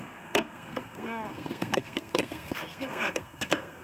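Fingerboard clacking against a tabletop during a trick attempt: a string of sharp clacks, the loudest about half a second in and a quick pair near the end.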